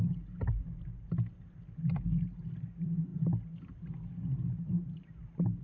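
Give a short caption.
Trak folding kayak being paddled: water sloshing and slapping against the hull under a steady low rumble, with irregular sharp knocks and splashes from the paddle strokes.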